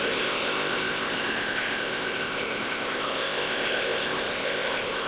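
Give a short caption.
Black Eagle hair dryer blowing steadily, loud, its rushing air swelling slightly and easing back a few times as it is moved over the hair.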